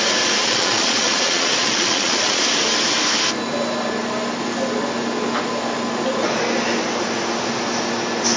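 Steady machinery and ventilation hum of a factory assembly hall. About three and a half seconds in, the sound changes abruptly: the hiss dulls and a low steady hum comes forward, then the brighter noise returns about three seconds later.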